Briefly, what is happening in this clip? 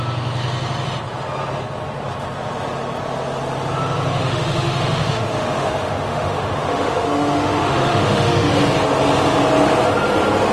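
Colas Rail Freight Class 70 diesel locomotive with a GE PowerHaul V16 engine pulling away from a passing loop under power with a loaded rail carrier train.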